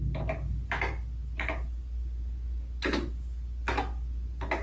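Six slow, separate keystrokes on a TRS-80 Model III keyboard, each a faint click, with a pause of over a second in the middle.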